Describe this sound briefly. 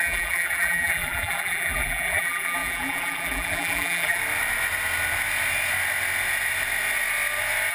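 A race car's engine heard from inside the cockpit, running hard around the track.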